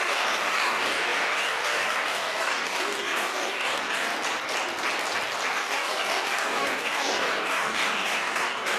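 Audience applauding steadily as an award is handed over.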